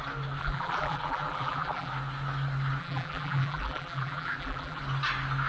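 Steady low hum and faint outdoor background noise picked up by a nest webcam's microphone, with one short sharp sound about four and a half seconds in.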